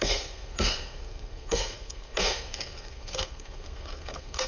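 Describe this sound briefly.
Machete chopping at bamboo.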